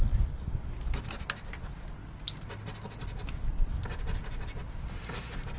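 A coin scraping the silver latex coating off a paper scratch-off lottery ticket in short, irregular strokes, with a quieter lull around the middle.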